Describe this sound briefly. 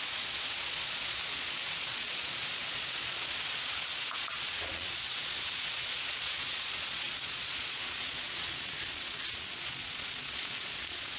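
Sliced meat sizzling steadily on a large black griddle pan as it is stirred with chopsticks.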